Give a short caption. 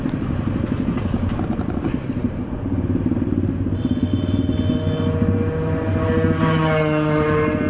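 Motorcycle engines running at idle.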